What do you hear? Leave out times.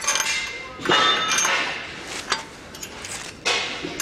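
Steel square-tube brackets and bolts being handled and fitted onto a steel machine frame, with a series of sharp metal clinks and knocks.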